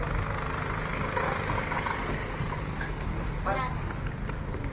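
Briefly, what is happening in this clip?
A steady low engine-like rumble runs throughout, with brief snatches of people's voices in the background.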